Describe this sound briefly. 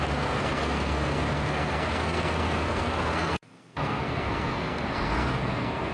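A heavy vehicle's engine runs steadily with a low rumble.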